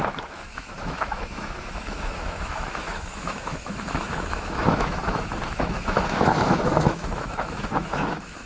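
Mountain bike riding over a rough, rooty trail: tyre noise on dirt with constant clattering and rattling from the bike, louder for a couple of seconds around the middle.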